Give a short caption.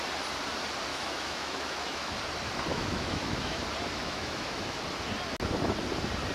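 Steady wash of surf and wind on an open beach.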